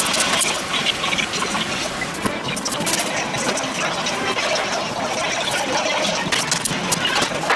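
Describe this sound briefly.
Yakisoba noodles and pork with onion frying in two pans on a gas stove: a steady sizzle with scattered sharp clicks of utensils against the pans.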